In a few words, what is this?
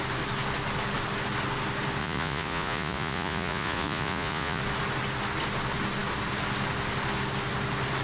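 room noise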